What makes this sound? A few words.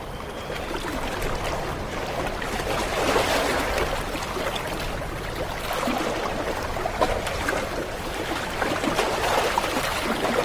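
waves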